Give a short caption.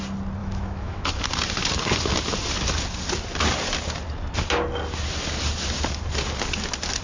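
White plastic trash bags crinkling and rustling in irregular bursts as they are pushed and hooked with a long-handled hand cultivator.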